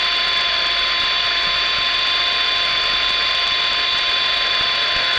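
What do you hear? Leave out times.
MJX F45 radio-controlled helicopter's electric motor and gears whining steadily, picked up close by the camera on board.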